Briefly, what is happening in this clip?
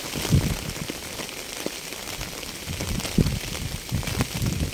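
Steady rain falling, with many separate drops ticking sharply over an even hiss.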